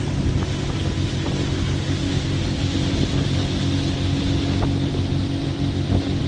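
Boat's outboard motor running steadily at speed, with wind buffeting the microphone.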